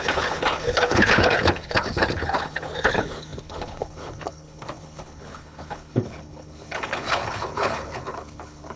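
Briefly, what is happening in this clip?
Wooden beehive parts and frames knocking and clattering as they are handled and lifted out of a cardboard box, over a steady low hum.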